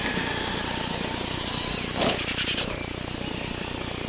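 Traxxas E-Maxx electric RC monster truck running at a distance, its motors and gears whining faintly. About two seconds in there is a louder burst whose pitch falls away, like a throttle blip and let-off.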